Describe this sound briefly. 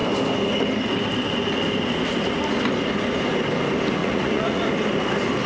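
Motorized sugarcane juice press running steadily as cane stalks are fed between its steel rollers.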